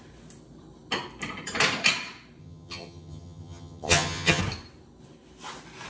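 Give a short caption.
Several sharp knocks and clatters of kitchen cupboard doors and dishes as a glass bowl is taken out.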